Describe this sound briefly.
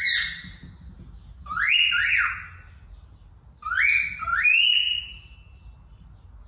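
Female cockatiel calling.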